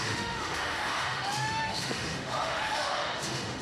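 Arena crowd noise during live basketball play, with a basketball bouncing on the hardwood court.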